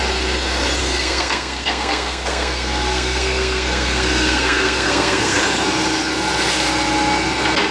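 Hitachi Zaxis 110MF hydraulic excavator running steadily with a low engine hum and a steady whine as it tracks along a dirt road and brings its boom round over a ditch, with a few knocks between a half and two and a half seconds in.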